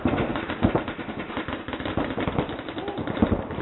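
Reball markers firing rubber balls in rapid strings, a dense clatter of many shots a second from several players at once.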